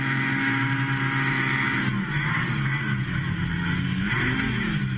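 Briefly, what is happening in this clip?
A snow machine's engine running hard through deep powder snow.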